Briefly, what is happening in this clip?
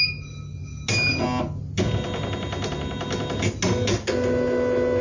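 CNY computerized embroidery machine powering up.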